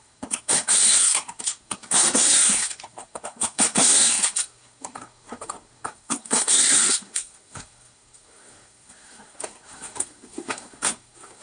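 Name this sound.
cordless drill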